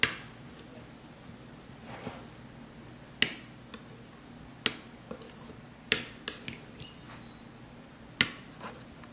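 Metal spoon clinking against the side of a white bowl while stirring thick tomato sauce: about ten sharp, irregularly spaced clinks, the loudest near the end, with a few softer scrapes in between.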